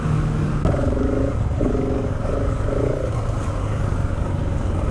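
KTM 690 Enduro R single-cylinder motorcycle engine running steadily under way, with wind noise on the helmet microphone.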